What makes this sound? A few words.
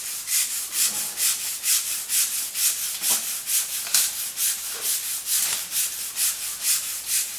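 scrubbing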